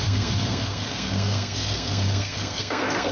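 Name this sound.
frying food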